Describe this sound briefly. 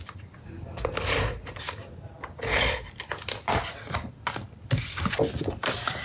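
Sheets of cardstock being picked up, slid and laid down on a glass craft mat: a series of irregular paper rustles and scrapes with a few light taps.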